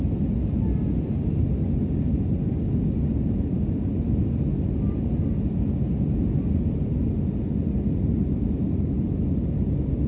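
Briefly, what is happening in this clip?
Steady low rumble of engine and airflow noise inside the cabin of an Airbus A321 in flight, even and unbroken.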